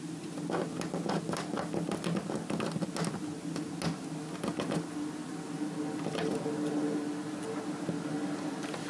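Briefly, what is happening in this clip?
A squirrel scrabbling and gnawing at window glass.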